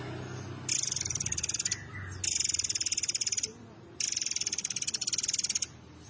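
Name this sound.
songbird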